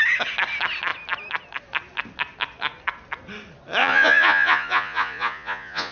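A man laughing hard. It opens with a high-pitched held cackle, breaks into rapid rhythmic ha-ha pulses that gradually fade, bursts into a second loud peal about halfway through, then trails off.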